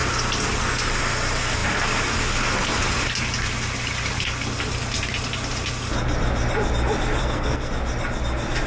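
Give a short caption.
Shower running: water spraying and pattering on a person and tiled walls, over a steady low hum.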